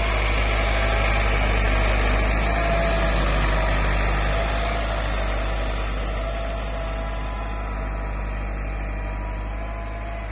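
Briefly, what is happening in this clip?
Massey Ferguson 385 four-cylinder diesel tractor engine running steadily at about 1600–1700 rpm under load, pulling an 11-tine cultivator with its hydraulic lift fully set.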